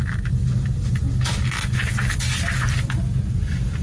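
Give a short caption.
Paper rustling and crinkling as a folded paper insert and a CD lyric booklet are unfolded, leafed through and laid flat.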